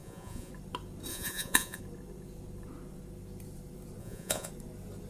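A metal spoon clinking and scraping against a metal pot as cooked rice is scooped out and served: a short cluster of clinks about one and a half seconds in, and one more near the end.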